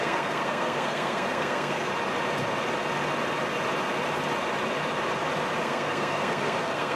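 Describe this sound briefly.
Colchester Master 2500 lathe running steadily at high speed while turning down the outside of an aluminium part supported by a live centre.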